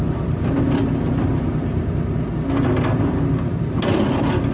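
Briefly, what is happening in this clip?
Volvo EC210B hydraulic excavator's diesel engine running steadily under load while it digs, its note rising and falling as the arm and bucket work.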